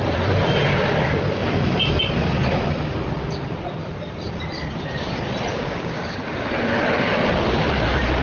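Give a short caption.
Road traffic passing.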